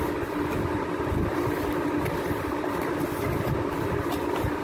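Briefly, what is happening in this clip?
Cardboard shipping box being opened by hand: a few light scrapes and taps as its flaps are pulled back. They sit over a steady background hum that is louder than the handling.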